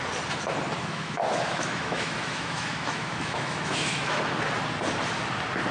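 Footsteps of people walking on a hard showroom floor: a few sharp, irregular taps, the loudest about one and a half seconds in, over a steady low room hum.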